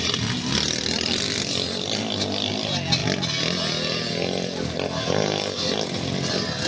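Several motocross dirt bike engines revving as the bikes ride past on a dirt track. The pitch rises and falls with the throttle.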